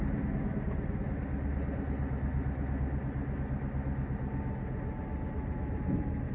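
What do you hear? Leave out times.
Scania S580's V8 diesel engine running as the truck rolls slowly at low speed, heard from inside the cab as a steady low rumble.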